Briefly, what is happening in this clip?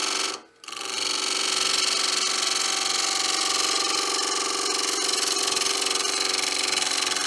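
Hand-held turning tool cutting a spinning wood blank on a lathe.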